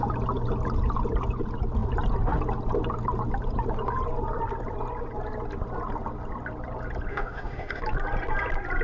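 Aquarium water circulating, bubbling and trickling steadily over a constant low pump hum.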